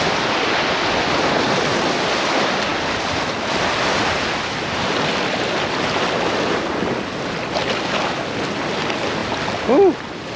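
Small sea waves washing and splashing over shoreline rocks close by, a steady rush of surf. About nine and a half seconds in, a short rising-and-falling squeak.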